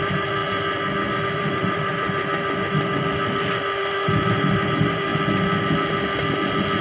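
Electric drain-cleaning machine running steadily with a constant hum, its spiral spring cable turning in a clogged drain pit to clear the blockage. Its low rumble eases briefly about halfway through, then comes back stronger.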